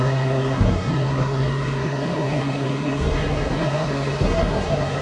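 Airbus A320neo jet airliner running steadily: a constant low hum with a steady whine above it, and a deep rumble that comes and goes.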